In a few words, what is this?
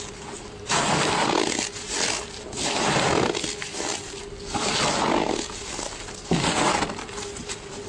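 freezer frost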